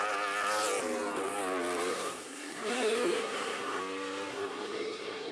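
Sport-prototype race car engine revving hard up a hill-climb course, its pitch falling and rising through gear changes, with a brief dip about two seconds in.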